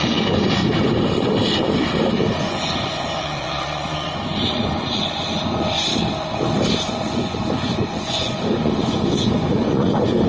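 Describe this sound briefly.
New Holland TT75 diesel tractor engine running steadily under load while it pulls a tillage implement through a dry field.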